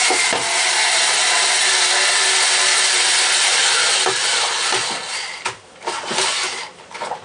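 A screw being driven home with a hand screwdriver into a vintage Hoover Senior vacuum cleaner: a steady grating rasp as the screw turns, with a few sharp clicks, lasting about five seconds. After that come scattered light clicks and taps.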